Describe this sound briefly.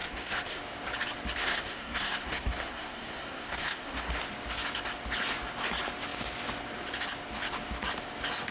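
Hand writing, with short irregular scratching strokes of a pen, marker or chalk as a calculation is written out, over a faint steady hum.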